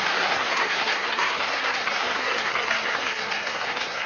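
Studio audience applauding, a dense steady clapping that eases off slightly near the end.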